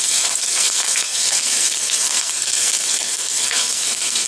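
Sliced red chili peppers, ginger and garlic sizzling in hot oil over high heat, a steady frying hiss with a few sharp clicks.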